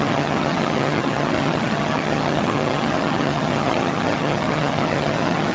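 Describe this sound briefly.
Rocky stream rushing over boulders: a steady, even rush of water.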